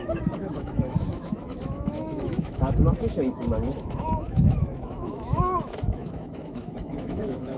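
Passers-by talking on a busy pedestrian walkway, their voices rising and falling, with footsteps on paving stones.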